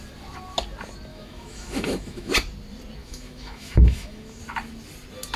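Zip being done up on a sweatshirt hanging on a clothes hanger, with fabric rustling and small clicks. A single sharp thump about four seconds in is the loudest sound.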